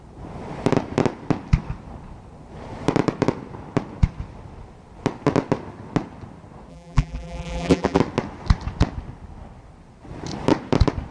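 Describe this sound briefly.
Aerial firework shells bursting overhead in an irregular series of sharp bangs, often several in quick succession with short gaps between the clusters.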